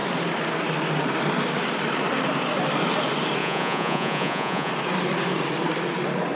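Model railway train running on the layout: a steady, even rushing noise with no clear pitch, easing slightly near the end.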